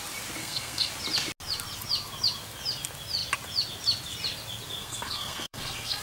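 A bird chirping repeatedly: short, high notes that fall in pitch, about three a second, kept up steadily. The sound drops out completely twice, briefly, about one and a half and five and a half seconds in.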